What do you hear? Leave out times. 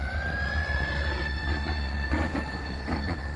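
Six-wheeled ex-military monster truck driving past close by, its engine rumbling steadily under a high whine.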